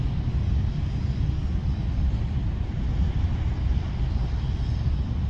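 Steady rumbling roar of a violent sea storm: wind buffeting the microphone over the roar of heavy surf breaking on the shore.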